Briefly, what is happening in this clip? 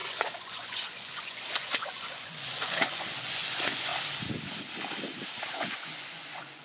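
Water splashing and sloshing with rice stalks brushing and rustling, as a person wades and moves through a flooded rice paddy; a steady run of irregular splashes.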